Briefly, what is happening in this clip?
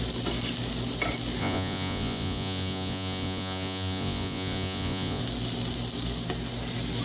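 A venison sausage patty frying in bacon grease in a cast-iron skillet, sizzling steadily, with a few light clicks and scrapes of a metal spatula.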